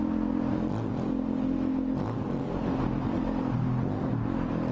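Yamaha Fazer 250's single-cylinder four-stroke engine running under way through a straight exhaust pipe with no muffler, which makes it loud ("berrando"). The engine note drops to a lower pitch about two seconds in, and the sound reflects off the walls of a road tunnel.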